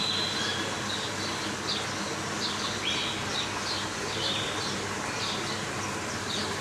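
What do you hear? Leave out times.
Animal chirping: many short, high chirps repeating irregularly, with a few brief held notes among them, over a steady low hum.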